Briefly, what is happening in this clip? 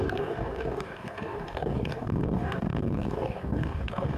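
Underwater bubbling and gurgling, rising and falling in irregular swells, heard muffled through the water.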